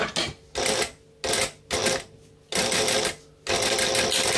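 Industrial sewing machine stitching through layers of vinyl: a few short bursts of rapid needle strokes, then two longer runs of about a second each, re-sewing a missed section of the seam.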